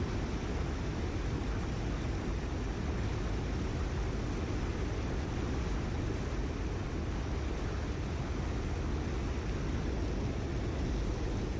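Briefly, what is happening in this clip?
Creek water spilling over a low dam and churning in the white water at its foot: a steady, loud, deep rushing with no let-up.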